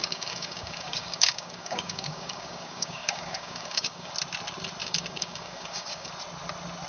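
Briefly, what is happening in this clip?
Irregular light clicks and taps, scattered through the whole stretch, over a faint steady hum.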